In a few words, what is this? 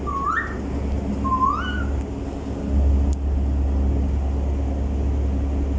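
parrot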